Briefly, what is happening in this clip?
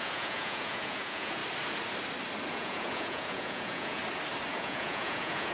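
Freight train of covered hoppers and tank cars rolling past at close range: a steady, loud noise of steel wheels on rail.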